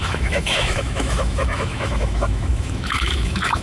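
Light splashing and wet clicks of shallow lake water being disturbed at the shore by a dog's muzzle and paws and a child's hands, with two louder splashes a little after three seconds in, over a low steady rumble.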